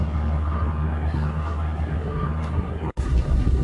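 Vehicle engine idling with a steady low rumble, with a faint high beep repeating every half second or so. The sound cuts out for an instant about three seconds in, then the rumble carries on.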